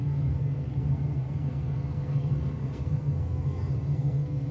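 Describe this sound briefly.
Tejas Rajdhani express train running, heard from inside the coach: a steady low rumble with a faint constant hum over it.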